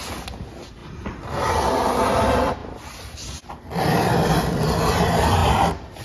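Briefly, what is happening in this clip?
Wooden strap cutter being drawn through a leather hide.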